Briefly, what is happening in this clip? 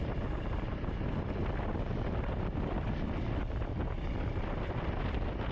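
Steady wind noise buffeting the microphone of a trail motorcycle on the move, with the bike's engine running underneath.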